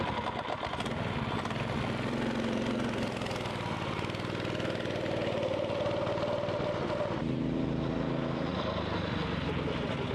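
Predator 212 single-cylinder four-stroke engine of a homemade wooden go-kart running under throttle as the kart drives. The engine note shifts abruptly about seven and a half seconds in.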